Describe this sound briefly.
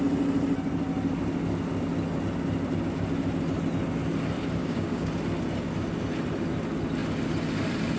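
Diesel engine of an SM42 shunting locomotive running steadily as it hauls covered freight wagons away, with the rumble of the wagons on the rails.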